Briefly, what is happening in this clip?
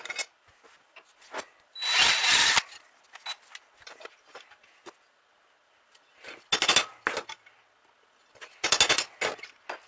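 Irregular clicks, knocks and short scraping bursts of tool work taking apart an old metal toy tractor.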